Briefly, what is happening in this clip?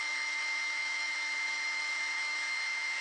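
1.7 kW spindle of a CNC router running at speed with a 10 mm cutter milling PVC: a steady high-pitched whine over the hiss of cutting.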